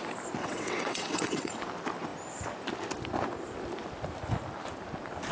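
A single sharp click at the very start, then scattered light footsteps crunching on dry dirt and splintered wood.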